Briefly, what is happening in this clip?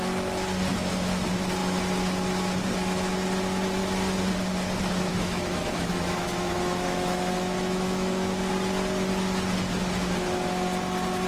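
Alfa Romeo 1750 GTV race car's twin-cam four-cylinder engine running hard at high revs, heard from inside the cabin.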